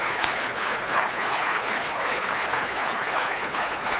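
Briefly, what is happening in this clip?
Large audience applauding.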